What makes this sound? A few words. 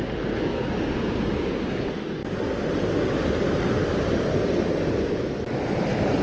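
river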